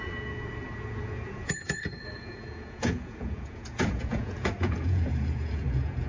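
San Francisco cable car bell struck twice in quick succession about one and a half seconds in, ringing on clearly, followed by a few sharp metallic clanks and a low rumble building as the car starts to move.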